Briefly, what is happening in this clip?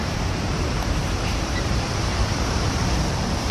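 Steady city street noise: a continuous low rumble of traffic.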